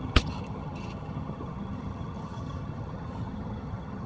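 Steady low engine rumble, with one sharp knock about half a second in and a couple of faint ticks just after.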